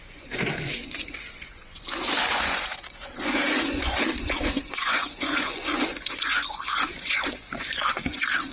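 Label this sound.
frost eating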